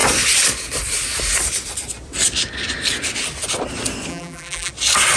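Paper pages of a paperback colouring book rustling and sliding as they are turned by hand, faint, with a louder rustle near the end.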